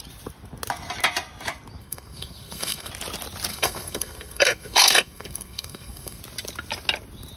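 Scattered small clicks and knocks of objects being handled, with two louder clatters about four and a half seconds in.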